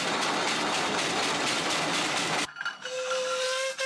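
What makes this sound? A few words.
steam engine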